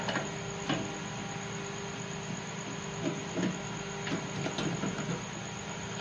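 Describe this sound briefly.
Screwdriver clicking and knocking against the microwave's metal chassis while the magnetron is being unscrewed for removal: a scatter of small, irregular clicks over a steady low hum.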